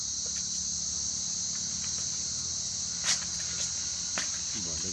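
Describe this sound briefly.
Steady, high-pitched chorus of insects trilling, with a couple of sharp clicks late on.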